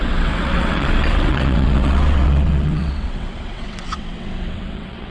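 Car engine running with road noise, a loud low rumble that eases off about three seconds in.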